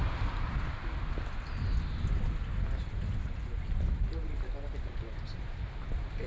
Hermann-Lingg-Straße, 慕尼黑德國 - In the Street
Morning, walking the streets, Traffic Sound, Voice traffic lights